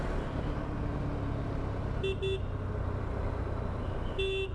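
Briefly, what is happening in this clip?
Bajaj Pulsar RS 200's single-cylinder engine running under wind and road noise.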